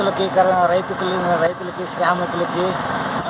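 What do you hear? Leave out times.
A man speaking in Telugu, with road traffic behind him.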